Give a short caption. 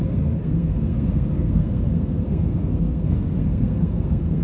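Cabin noise of a jet airliner climbing after takeoff, heard from a window seat: engines and airflow make a steady low rumble with a faint hum above it.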